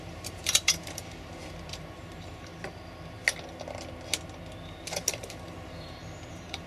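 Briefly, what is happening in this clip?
A crow's beak and feet tapping and clicking on a window sill and a glass water dish as it pecks and dunks its food: scattered light clicks.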